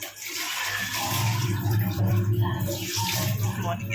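Kitchen tap running into the sink while utensils are washed by hand, over a steady low hum. The water drops off briefly near the start and comes back, and a sharp clunk of a utensil sounds about two seconds in.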